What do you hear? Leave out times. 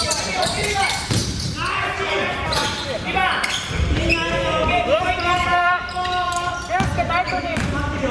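Basketball bouncing on a wooden gym floor in play.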